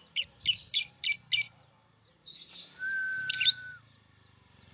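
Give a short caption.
Male Fischer's lovebird ngekek.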